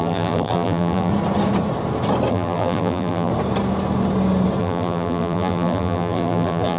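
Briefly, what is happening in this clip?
Case 580L backhoe loader's diesel engine running steadily under the work of the backhoe arm digging, with scattered short clanks and knocks from the digging.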